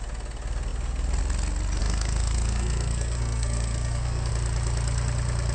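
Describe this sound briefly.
Tractor engine running. It grows louder as the tractor comes up.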